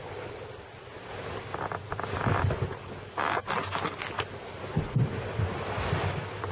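Duvet rustling and camera handling noise as a Bengal cat clambers over the bedding, with a quick cluster of clicks and knocks about three and a half seconds in and a short low thump about five seconds in.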